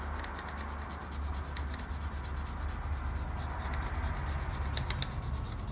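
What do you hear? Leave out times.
Coloured pencil shading on paper, a steady scratchy rubbing as the lead is stroked back and forth.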